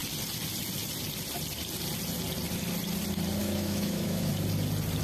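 Chicken pieces deep-frying in plenty of hot oil, a steady loud sizzle. A low hum runs underneath and grows stronger about two and a half seconds in.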